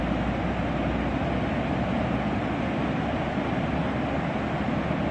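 Flood-swollen river rushing through whitewater rapids: a steady roar of churning water.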